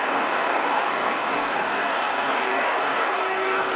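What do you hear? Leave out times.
Jet airliner cabin noise from a seat beside the wing: the turbofan engines and the airflow make a steady rush, with faint steady hums in it.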